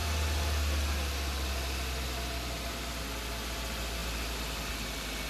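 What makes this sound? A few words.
car engine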